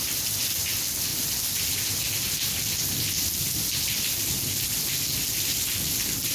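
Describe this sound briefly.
Thunderstorm: steady rain falling.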